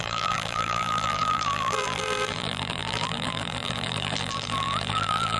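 Tractor engine running steadily at a low pitch, with a short horn toot a little over one and a half seconds in. A wavering high whistle-like tone comes and goes over it.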